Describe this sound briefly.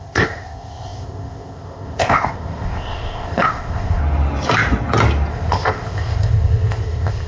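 Plastic Speed Stacks sport-stacking cups clacking against each other and the mat as they are stacked up and down by hand, in sharp, irregular clacks.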